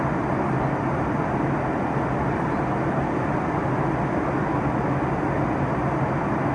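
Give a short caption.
Steady cabin noise of an airliner in flight: engine and airflow noise heard from inside the cabin, even and unchanging.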